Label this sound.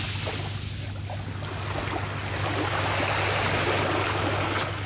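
waves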